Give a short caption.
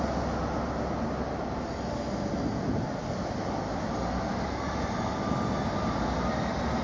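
Class 43 HST power car's MTU diesel engine pulling the train slowly away from the platform.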